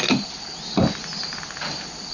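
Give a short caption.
Steady high chirring of insects in the background, with scattered light knocks and clicks of hands handling a bottle jack and wood blocking.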